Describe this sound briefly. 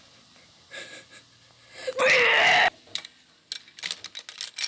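A child's voice acting out a reaction to tasting.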